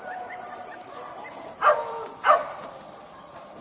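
Hunting dog barking twice, about half a second apart, near the middle.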